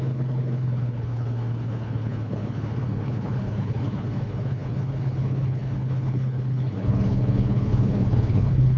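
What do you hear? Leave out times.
A 1955 gasser's engine heard from inside the cabin while driving, running at a steady pitch that shifts a few times.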